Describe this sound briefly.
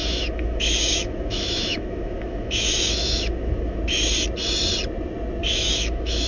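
Barn owl nestlings' hissing begging calls.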